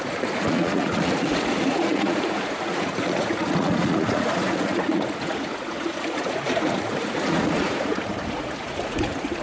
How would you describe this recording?
Very calm sea waves breaking into a crack in the rocks and disappearing. This place was covered in a sloppy black seaweed which I think dampened the impact of the waves on the rocks. (Zoom H4n internal mics)